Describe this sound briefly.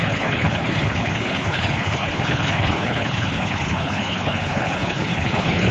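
Steady traffic noise from the engines of buses, a truck, auto-rickshaws and motorbikes idling and crawling in a queue of stalled traffic.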